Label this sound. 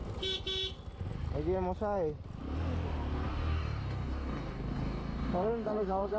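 motorcycle horn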